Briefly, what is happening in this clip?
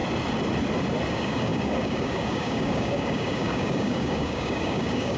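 Freight train of tank wagons passing over a level crossing, its wheels running loud and steady over the rails.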